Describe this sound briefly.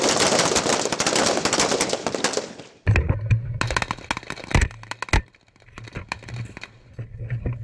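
Rifle gunfire on a firing line.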